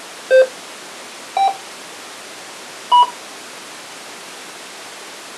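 Yaesu FTM-3200DR radio giving a short key beep for each digit keyed in on its microphone keypad: three beeps about a second apart, each at a different pitch and rising, as 1, 4 and 6 are entered.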